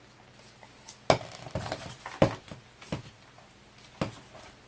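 About five soft, irregular knocks and bumps as a canvas carrying two upturned paint cups is shifted and set down on a tray.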